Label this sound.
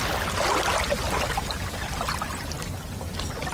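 sea waves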